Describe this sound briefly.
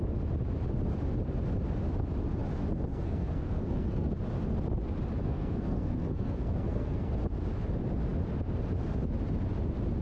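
Steady wind buffeting the microphone of a camera riding on a moving truck, with a constant low rumble underneath.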